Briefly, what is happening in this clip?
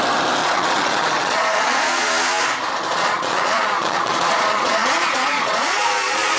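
Nitro model engine of an RC pulling tractor running loud and steady.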